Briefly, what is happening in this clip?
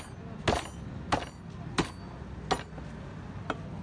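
Meat cleaver chopping through beef ribs on a wooden chopping block.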